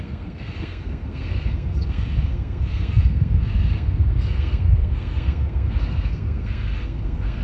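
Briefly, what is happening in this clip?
Outdoor town ambience: a steady low rumble of wind and distant traffic.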